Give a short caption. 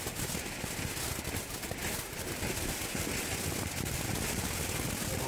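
Lesli Red Blink firework fountain burning: a steady spraying hiss packed with rapid crackling and popping from its red strobe stars.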